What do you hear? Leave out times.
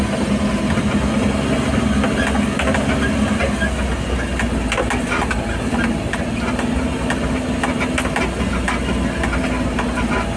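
Vehicle engine running steadily, heard from inside the cab while driving a rough dirt track, with frequent short knocks and rattles scattered throughout.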